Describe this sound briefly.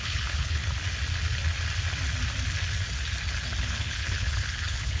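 Chicken pieces sizzling steadily in hot oil in a metal wok over a wood fire as they are stirred, over a steady low rumble.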